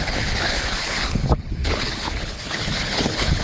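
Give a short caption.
Mountain bike rolling down a dirt singletrack: tyres crunching through dry fallen leaves, with steady wind rush and rumble on the handlebar camera's microphone.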